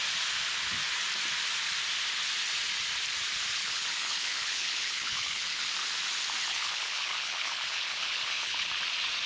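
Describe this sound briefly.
Garlic-morel liquid sizzling in a hot pan of trout pieces over campfire coals: a steady hiss as it boils off in steam.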